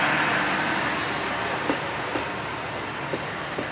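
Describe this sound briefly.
A diesel-hauled passenger train rolling slowly past.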